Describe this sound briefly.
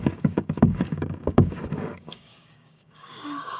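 Handling noise.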